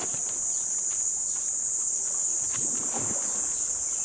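Steady, high-pitched insect drone from the bush, with a few faint rustles and cracks underneath.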